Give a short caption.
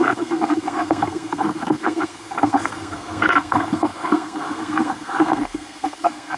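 Footsteps climbing steps.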